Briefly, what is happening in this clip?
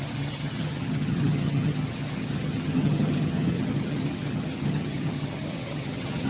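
Rain falling steadily, with a low rumble underneath that swells and fades several times.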